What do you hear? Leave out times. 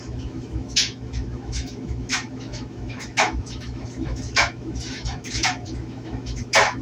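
Electric clothes dryer running.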